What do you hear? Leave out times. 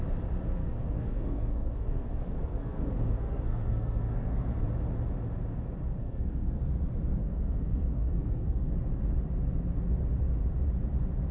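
Steady low rumble of road and engine noise heard inside the cabin of a Suzuki Jimny cruising at expressway speed, its 658 cc turbocharged three-cylinder engine running under the tyre noise.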